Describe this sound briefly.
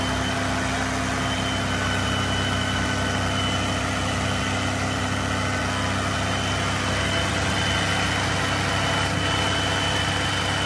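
Fiat 640 tractor's four-cylinder diesel engine running steadily while hauling a fully loaded sugarcane trailer.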